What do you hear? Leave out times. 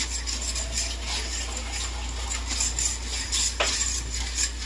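A utensil stirring a thin sauce of soy sauce, seasoning and water in a nonstick frying pan, scraping and clicking against the pan in quick repeated strokes.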